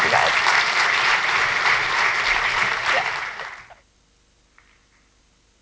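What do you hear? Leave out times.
Audience applauding steadily for about half a minute.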